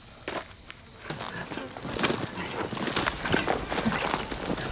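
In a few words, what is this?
footsteps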